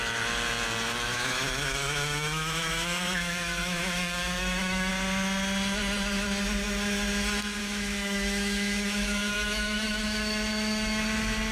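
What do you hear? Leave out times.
Racing kart engine heard from on board at high revs.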